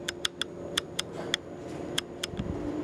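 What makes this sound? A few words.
elevator machinery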